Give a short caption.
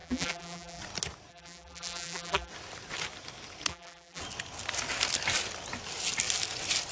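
Leaves and twigs rustling and crackling as people push through dense forest undergrowth and pick fiddlehead ferns, with many sharp snaps of breaking stems and twigs.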